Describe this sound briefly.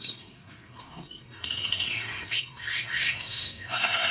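Cucak keling bird singing a busy, varied string of chirps, whistles and harsh squawks, with the calls following one another almost without a break.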